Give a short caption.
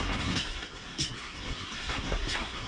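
Handling noise: scattered sharp clicks and light knocks with rustling, from objects being fumbled with and a hand-held camera being moved about.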